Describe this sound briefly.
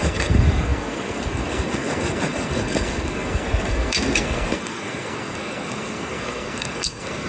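A knife cutting into a green wooden stick.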